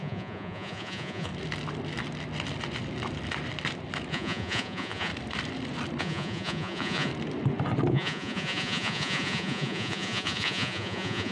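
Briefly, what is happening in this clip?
Plastic bubble wrap crinkling and crackling as hands pull it off a bottle.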